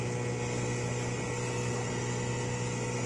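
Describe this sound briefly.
1969 Johnson 6 hp two-stroke twin outboard motor running steadily under way, pushing a small aluminium boat into wind and chop.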